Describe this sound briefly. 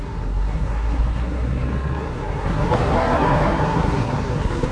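Car engine running with tyre and road noise, heard from inside the cabin while driving slowly.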